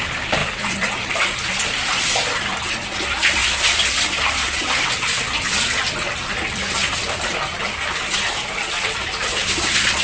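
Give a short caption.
Tap water running steadily into a large plastic water drum in a tiled bathroom.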